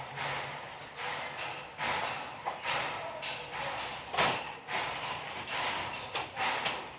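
A heavy filled sack being heaved and dropped onto a truck's cargo floor: irregular scraping and handling noise, with a sharp thud about halfway through and another near the end.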